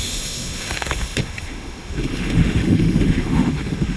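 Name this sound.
scuba regulator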